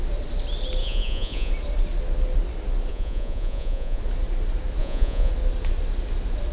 Blednik, Sasino, Polska - forest ambience
forest ambience. a heavy truck rumble nearby (mainly between 0:30 - 1:30). water drops swept from trees onto ground. cuckoo singing. (roland r-07)